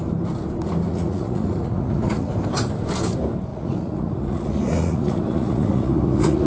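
City bus's diesel engine heard from inside the cabin as the bus turns and picks up speed, its engine note growing louder. A few sharp clicks and rattles come near the middle.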